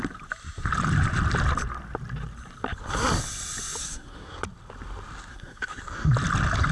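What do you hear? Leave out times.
Scuba diver breathing underwater through a regulator.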